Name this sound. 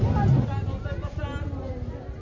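vehicle engine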